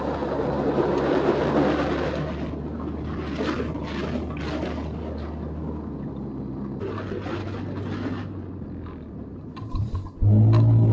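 Quad bike engine running, with rough noise and scattered knocks over it. About ten and a half seconds in, a much louder steady hum sets in suddenly.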